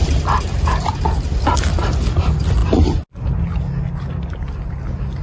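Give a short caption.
A puppy whimpering, a string of short high whines.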